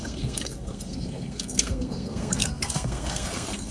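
Close-up chewing and biting of sub sandwiches, with scattered soft wet mouth clicks.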